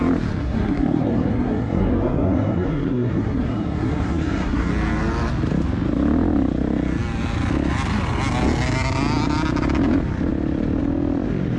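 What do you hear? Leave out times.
Motocross bike engine at racing speed, its pitch rising and dropping back again and again as the rider works the throttle and gears around the track.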